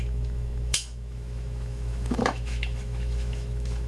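Metal parts of a pistol being handled during reassembly: the FN 509's dual recoil spring assembly is fitted into the slide, with one sharp click about a second in and a softer rattle and click about two and a half seconds in.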